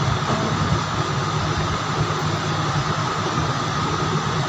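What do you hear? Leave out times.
Steady background hiss and hum, like a fan or machine running.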